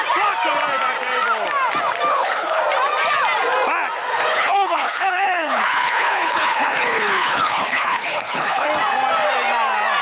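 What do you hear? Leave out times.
Live basketball game in a gymnasium: the ball bouncing on the hardwood court amid players' and spectators' voices and many short knocks and squeaks, echoing in the gym.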